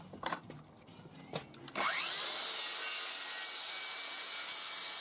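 DeWalt DCS578 54V FlexVolt 190 mm cordless circular saw starting about one and a half seconds in, its whine rising quickly to full speed, then ripping steadily along a 9x2 timber. A few light knocks of the saw being handled come before it starts.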